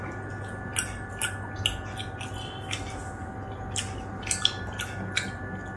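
A steel spoon set down in a glass bowl with a light clink, then scattered soft clicks of chewing and mouth sounds, spaced irregularly, over a faint steady electrical hum.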